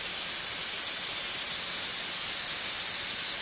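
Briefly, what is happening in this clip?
Air-powered spray gun spraying Raptor bed liner.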